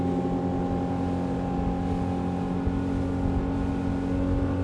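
Suzuki outboard motor running at a steady cruising speed, its tone holding level throughout, over the rush of water past the hull.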